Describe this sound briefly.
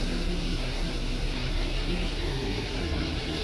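Steady city street noise with road traffic, heavy in the low end.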